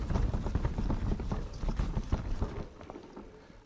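Electric mountain bike clattering over roots: a dense run of rapid knocks and rattles with a low rumble, easing off about three seconds in.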